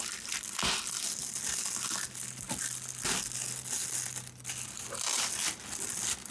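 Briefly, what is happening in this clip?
Clear plastic shrink wrap crinkling and tearing as it is pulled off a cardboard box.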